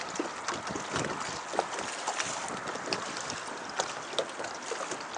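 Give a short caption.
Wind buffeting the microphone over choppy water slapping against an aluminium boat hull, with many short irregular knocks and splashes.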